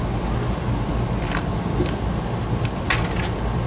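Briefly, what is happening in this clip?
A few scattered light clicks from hand work on a pickup's front suspension.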